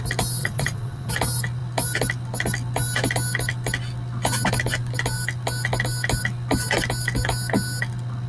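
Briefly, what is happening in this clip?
Homemade relay-based code practice oscillator buzzing on and off as Morse code is sent on a homemade straight key: short and long buzzes in groups, with pauses between characters and words. A steady low hum runs underneath.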